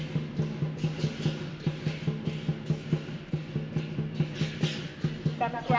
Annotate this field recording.
Next to the temple, Firecrackers, Traditional temple festivals, Zoom H6 MS